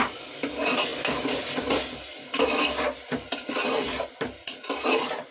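A steel spoon stirring and scraping green chickpeas through a sizzling tomato-onion masala in an aluminium pressure cooker, in a run of irregular scrapes against the pot. The chickpeas are being sautéd in masala that has cooked until the oil separates.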